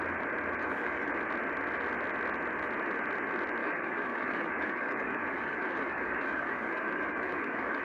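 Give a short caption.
Portable radio on a weak AM signal.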